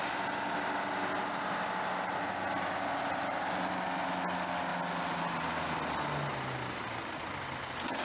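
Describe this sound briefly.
Heavy machinery engine running steadily, its pitch repeatedly sagging and climbing again as it comes under load.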